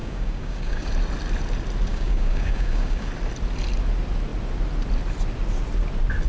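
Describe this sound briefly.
Water lapping and washing against the hull of a small boat moving across a river, with steady low wind rumble on the microphone and a few scattered clicks and knocks.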